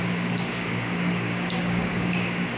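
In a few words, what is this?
chewing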